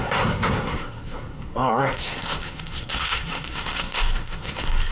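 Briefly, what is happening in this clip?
Foil trading-card pack wrappers crinkling and tearing open, with the cardboard card box being handled, in short irregular rustles.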